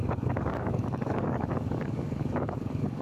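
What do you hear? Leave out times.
Engine of a moving road vehicle, heard from on board as a steady low rumble, with wind buffeting the microphone in gusts.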